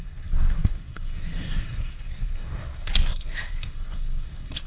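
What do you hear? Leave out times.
Enduro motorcycle engine running steadily at a low idle, with a few sharp knocks and clatters on top.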